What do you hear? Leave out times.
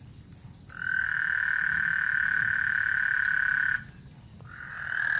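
Frogs calling.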